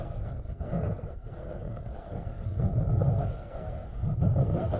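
Long fingernails scratching across the cover of a hardcover notebook, picked up very close by the microphones. It is a continuous scraping that swells and eases every second or two.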